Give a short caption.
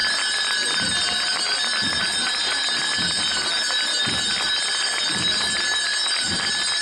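Continuous bell-like metallic tinkling and jingling from the silver fittings and candelabra of a processional throne as it sways while being carried.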